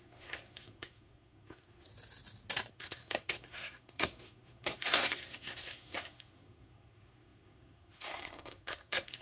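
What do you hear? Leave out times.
Paper being handled and torn in short, irregular strokes.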